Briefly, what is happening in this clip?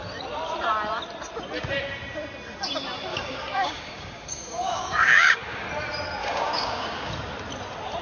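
An indoor volleyball rally in an echoing sports hall: players shout and call to each other, and the ball is struck with sharp smacks several times.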